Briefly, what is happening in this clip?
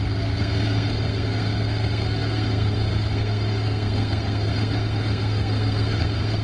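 Off-road race car's engine idling steadily while the car stands still: an even low drone with no revving.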